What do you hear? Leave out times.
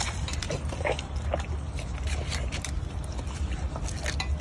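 A Rottweiler chewing and crunching a piece of chicken, with irregular sharp crunches and clicks from its jaws, over a steady low rumble.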